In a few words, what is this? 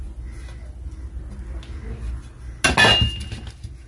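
bench scraper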